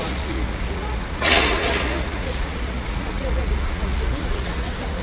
Ln., Wufeng Rd., Banqiao Dist., New Taipei City - Sound from construction site
Sound from construction site, Traffic Sound